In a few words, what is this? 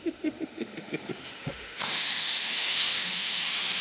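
compressed air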